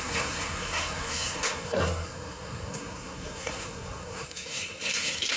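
Gas burner hissing steadily under an empty steel frying pan, with one sharp knock about one and a half seconds in. The hiss stops past the middle, followed by a few light clicks.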